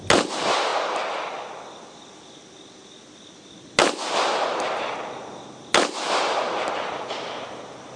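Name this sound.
pistol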